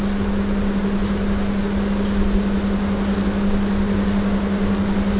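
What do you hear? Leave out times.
A steady hum throughout, under the soft wet squelching of hands mixing yogurt-marinated chicken in an aluminium pot.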